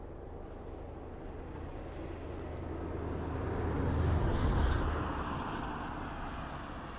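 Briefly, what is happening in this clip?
A car passes close by.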